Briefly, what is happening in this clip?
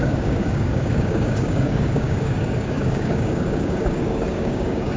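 City trams running on street track, with steady rolling noise and a faint hum.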